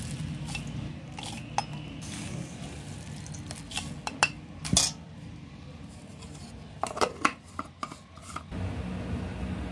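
Metal spoon clinking and scraping against a steel bowl as whole coriander seeds, cumin seeds and dried red chillies are scooped into a spice-grinder jar. A cluster of clinks comes about halfway and another a little later, over a steady low hum.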